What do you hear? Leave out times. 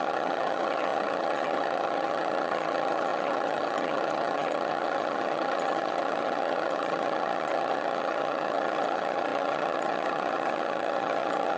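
CNC milling machine running steadily as a number 8 center drill turns at about 200 RPM and feeds slowly into the workpiece: a steady hum of several tones that holds unchanged throughout.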